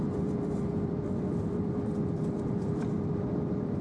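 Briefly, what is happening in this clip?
Airbus A320 cabin noise from a window seat over the wing during the descent: a steady rushing roar of the engines and airflow, with a constant hum running through it.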